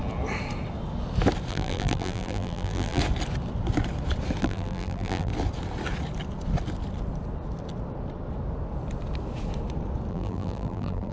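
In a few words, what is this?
fishing tackle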